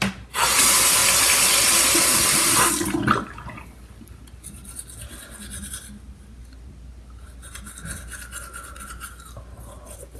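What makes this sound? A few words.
tap and toothbrush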